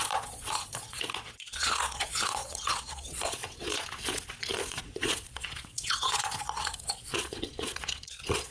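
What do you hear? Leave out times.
A person chewing UFO candy, a crisp wafer disc topped with candy sprinkles: a long run of many quick, irregular crunches.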